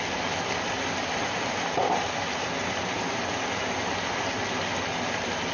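Mutton pieces sizzling steadily in oil in a non-stick pan, with one short clink about two seconds in.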